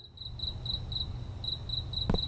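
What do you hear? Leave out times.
Night ambience effect: crickets chirping in a steady pulsing trill.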